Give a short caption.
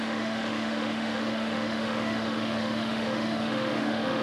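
John Deere WA-14's 855 cubic-inch Cummins diesel engine running steadily under load while the tractor pulls a moldboard plow, growing louder as it comes close.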